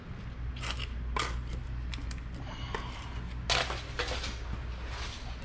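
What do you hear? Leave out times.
Handling noise from a handheld GoPro being picked up and carried.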